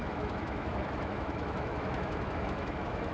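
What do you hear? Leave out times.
Diesel locomotive engines running steadily at idle.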